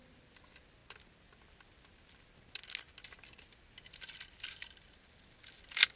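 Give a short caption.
Twisted paper strands being handled on a wooden tabletop: irregular crinkling rustles and light taps.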